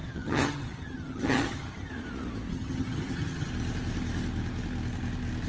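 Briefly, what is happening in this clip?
Honda CB750 cafe racer's air-cooled inline-four engine idling steadily through a short aftermarket silencer.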